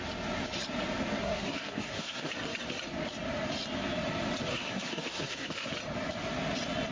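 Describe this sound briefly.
Steel ladle scraping and knocking against a large wok as noodles, cabbage and manchurian are stir-fried.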